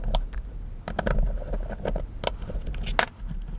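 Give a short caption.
Irregular light clicks and rattles of a screwdriver and the plastic drill housing being handled as the screws at the front of a Buildskill Pro drill are removed.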